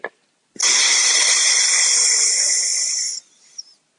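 A man breathing out through his right nostril in alternate-nostril breathing (anulom vilom pranayama): one long, even, airy exhale starting about a second in, slowly fading over about two and a half seconds, then stopping.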